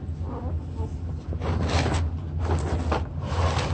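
Rustling and scraping from handling, three times from about halfway through, over a steady low hum.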